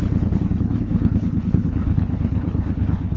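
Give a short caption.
Triumph Scrambler 1200 XC's 1200 cc parallel-twin engine running under way in city traffic, its note rising and dropping back several times as the bike accelerates and eases off.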